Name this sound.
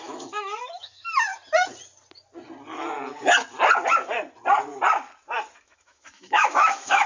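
dog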